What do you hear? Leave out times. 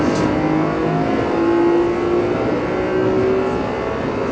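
Keio 8000 series electric train running under its Hitachi GTO-VVVF inverter, heard from inside the car directly above the control unit: the inverter's magnetic whine and the traction motor tones climb slowly in pitch as the train gathers speed.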